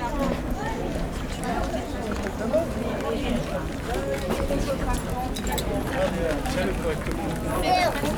Wolfisheim, France - Wolfisheim Market
Marché aux puces Dimanche 1er Juin 2014, déambulation à travers le marché, enregistrement Zoom H4N